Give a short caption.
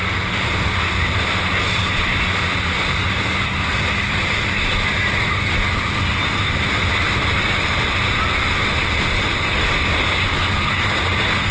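Water ski skimming fast across the water behind a tow boat: a steady rush of spray and wind buffeting the microphone, with a low steady drone underneath.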